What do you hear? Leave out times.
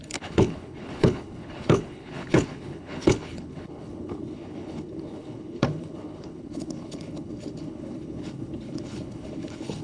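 Hatchet striking a wooden stick.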